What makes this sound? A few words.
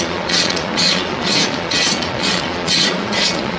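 ratchet driver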